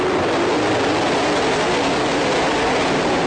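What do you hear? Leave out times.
A pack of IMCA dirt modified race cars with V8 engines running hard around a dirt oval. Their engines make a loud, dense, steady sound.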